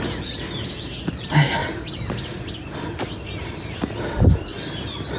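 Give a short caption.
Small birds chirping repeatedly in short high calls, over footsteps scuffing on dry leaves and stone steps.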